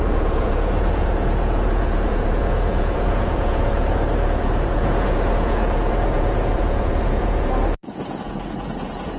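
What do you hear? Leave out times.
A small boat's engine running steadily under way, with a low hum, water rushing past the hull and wind on the microphone.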